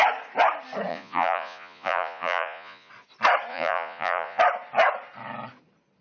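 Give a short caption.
Bull terrier play-barking.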